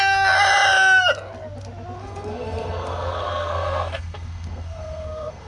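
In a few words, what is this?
chicken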